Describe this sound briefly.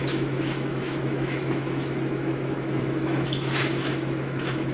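Close-up eating of crispy fried chicken: irregular crunches and wet chewing and smacking sounds, over a steady low hum.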